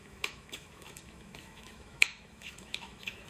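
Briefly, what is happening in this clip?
Scattered sharp clicks and crackles from a plastic Aquafina water bottle being gripped and lifted to drink from.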